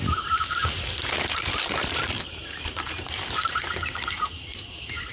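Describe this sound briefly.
Leaves and a plastic sleeve rustling and crackling as a rat snake is handled in a bush.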